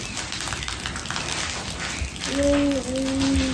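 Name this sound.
toddler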